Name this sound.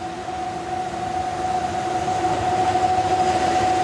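electric locomotive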